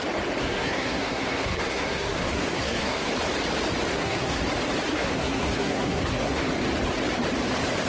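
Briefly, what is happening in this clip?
Wind blowing through the tree canopy, a rustling hiss of leaves.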